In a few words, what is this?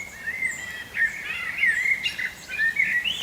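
songbird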